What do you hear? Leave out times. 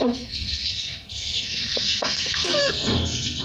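Indian ringneck parakeet chattering.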